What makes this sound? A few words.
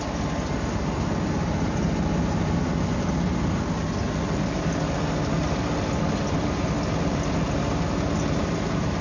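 seed cleaner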